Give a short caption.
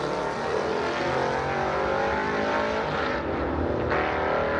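A Mustang's engine revving hard, rising and falling again and again, with tyres squealing under a dense hiss: a burnout.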